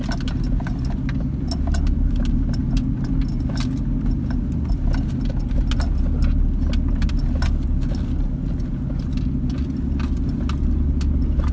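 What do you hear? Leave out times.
Jeep driving with its engine running steadily, with frequent rattling and jangling clicks over it.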